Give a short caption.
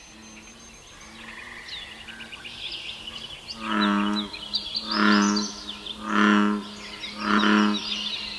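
A chorus of frogs croaking, with several calls overlapping, some higher and some lower.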